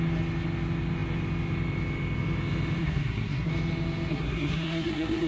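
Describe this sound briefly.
Edmiston hydraulic circular sawmill running and sawing a pine log, a steady machine drone throughout.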